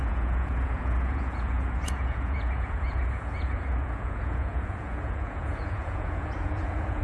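Steady outdoor rumble and hiss, with a sharp tick about two seconds in and a few faint, short bird chirps soon after.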